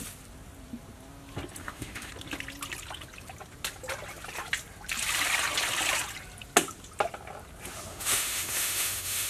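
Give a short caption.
Water sloshing and splashing in a metal basin as hands wash asparagus, in repeated bursts with quieter pauses between.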